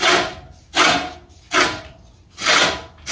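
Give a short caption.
Silent Scott's Deluxe reel mower's blades scraping past the bed knife as the reel is turned slowly by hand.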